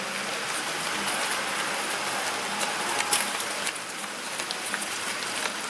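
Steady rushing outdoor noise with a few faint ticks.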